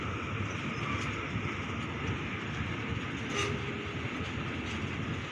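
Freight train of railway tank wagons rolling past, its wheels running on the rails in a steady rumble, with one brief click about three and a half seconds in.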